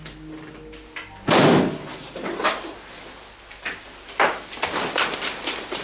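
A door slams shut about one and a half seconds in, followed by a few lighter knocks.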